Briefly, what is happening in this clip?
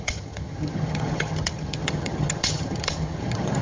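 Wood campfire crackling.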